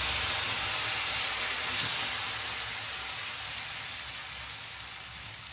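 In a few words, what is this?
sizzling batter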